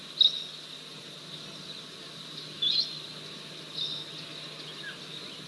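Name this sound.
animal calls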